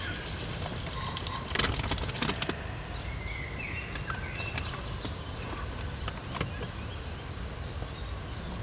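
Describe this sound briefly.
Mouflon herd moving and grazing in dry leaf litter and grass.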